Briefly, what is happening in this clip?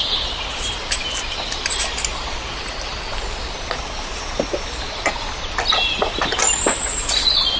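Light knocks and clicks of a granite slab and a bar clamp being set on a workbench, with a few short high chirps.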